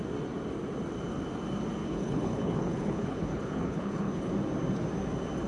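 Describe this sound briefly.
Electric tram running past on street tracks: a steady rolling rumble with a faint high whine.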